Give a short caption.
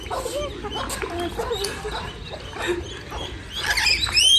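Small birds calling: a run of short chirping peeps.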